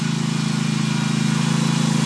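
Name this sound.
riding mower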